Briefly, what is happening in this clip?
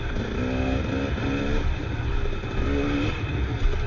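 Off-road vehicle engine running and revving up and down as it climbs a rocky dirt trail, with knocks and clatter from the vehicle jolting over stones.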